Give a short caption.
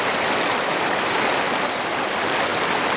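Shallow river rapids rushing steadily over rocks, close to the microphone.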